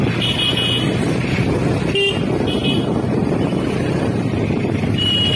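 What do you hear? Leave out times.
Steady low rumble of a motorcycle riding through a traffic jam.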